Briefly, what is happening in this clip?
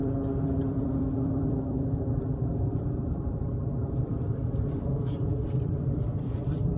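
Steady mechanical hum of a running motor or engine, even in level throughout.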